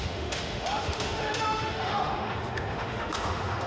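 Badminton rally: several sharp cracks of rackets striking the shuttlecock, the loudest a little after three seconds in. Court shoes squeak on the mat in between, over steady crowd noise in a large hall.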